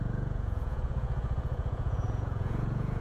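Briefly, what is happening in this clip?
Bajaj Dominar 400's single-cylinder engine running at low revs, a steady rapid thumping, as the motorcycle moves slowly through heavy traffic.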